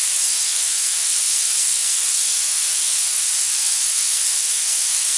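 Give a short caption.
Violet noise: a steady, unchanging hiss whose loudness rises toward the highest frequencies, so it sounds thin and sharp, with almost no low end.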